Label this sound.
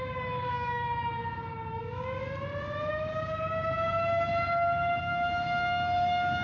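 warning siren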